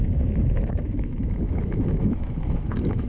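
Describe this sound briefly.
Maxxis Griffer bicycle tyres rolling over a loose gravel road: a steady rolling noise with scattered small clicks of stones, under wind buffeting the microphone.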